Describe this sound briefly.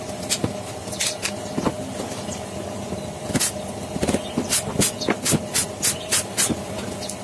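Carpentry handling sounds: many sharp knocks and clicks, some single and some in quick runs, as drawers on metal runners are pushed and wooden parts are handled. A steady background hum runs underneath.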